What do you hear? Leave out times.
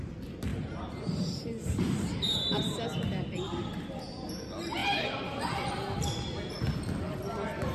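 Basketball being dribbled on a hardwood gym floor during a game, with spectators' voices and shouts carrying through the echoing gym.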